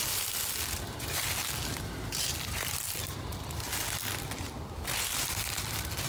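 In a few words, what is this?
footsteps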